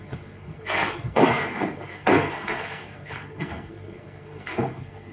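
Crushed biscuit-and-butter base being pressed by hand into a plastic cake mould: a few sharp knocks of the mould on the worktop, with a soft crumbly rustle. The two loudest knocks come about one and a half and two and a half seconds in.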